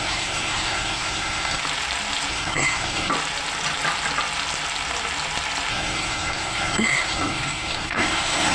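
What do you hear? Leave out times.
Chopped tomatoes, green chillies and cumin frying in ghee in a metal kadhai with a steady sizzle.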